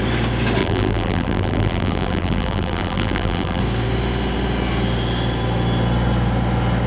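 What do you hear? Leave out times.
XCMG mini excavator running steadily while it digs, a constant low hum of its power unit and hydraulics as the boom and bucket work the soil.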